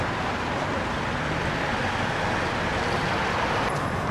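Steady rushing hum of road traffic.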